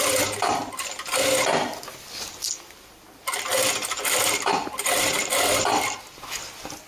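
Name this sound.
sewing machine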